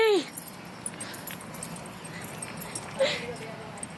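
A person's drawn-out, wavering shout of "yeah" dies away about half a second in. After that there is low background, broken by one brief call about three seconds in.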